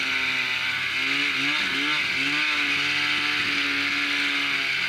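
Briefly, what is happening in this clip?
Arctic Cat snowmobile engine running under way, its pitch rising and falling again and again as the throttle is opened and eased, with a steady rushing hiss underneath.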